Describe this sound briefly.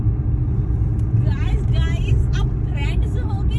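Steady low rumble of road and engine noise inside a moving car's cabin.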